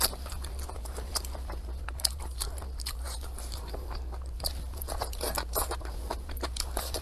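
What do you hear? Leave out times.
Close-up eating sounds: crunchy velvet antler mushrooms and chicken being bitten and chewed, with chopsticks clicking and scraping on the plate.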